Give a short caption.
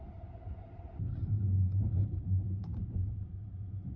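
Sunrise Izumo sleeper train running, its low rumble heard inside a single-berth compartment.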